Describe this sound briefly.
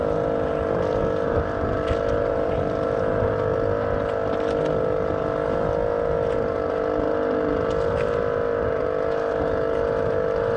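A boat engine running steadily at a constant speed: an even hum with a slight waver in pitch.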